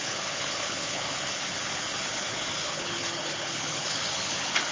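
Truck engine running steadily, the work truck powering the crane that holds the log, with one short sharp click near the end.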